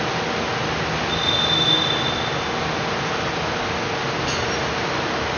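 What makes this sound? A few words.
room noise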